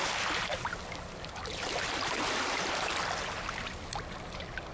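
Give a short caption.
Ocean surf breaking on a beach.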